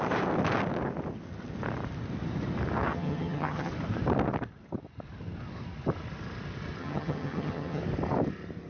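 Wind rushing over a phone microphone on a moving motorcycle, with the engine running underneath and a few sharp knocks. Near the end the wind noise drops and the motorcycle engine's steady hum comes through plainly.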